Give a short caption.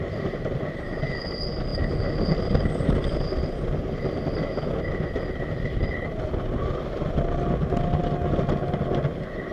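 Custom Coasters International wooden roller coaster train running over its wooden track: a continuous loud rumble and clatter of the wheels, with high wheel squeal that comes and goes.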